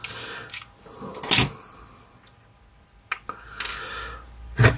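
Small hard parts being handled and set down: one sharp clack about one and a half seconds in, with softer clicks and rustles before and after it.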